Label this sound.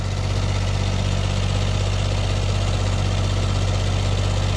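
tractor engine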